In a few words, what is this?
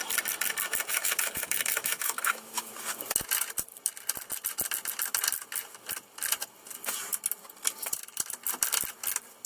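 ratchet wrench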